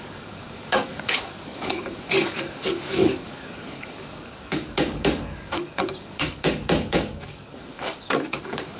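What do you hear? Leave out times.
Metal clinks and knocks of tools and parts of a brass artillery fuse being worked in a steel bench vise.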